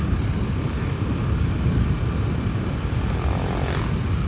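Riding a Honda Grand Astrea motorcycle: the steady drone of its small four-stroke single-cylinder engine under way, mixed with a low, uneven wind rumble on the microphone.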